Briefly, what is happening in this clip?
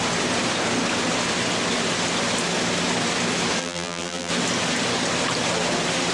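Steady rushing of water circulating in a fish holding tank.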